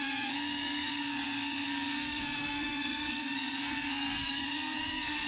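FPV quadcopter's motors and propellers whining steadily, heard close from the GoPro on board, the pitch wobbling slightly as the throttle shifts.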